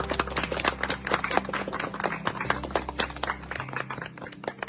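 A small group of people clapping, a dense patter of hand claps that thins out near the end.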